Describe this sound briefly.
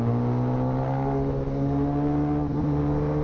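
Sport motorcycle engine running under way in traffic.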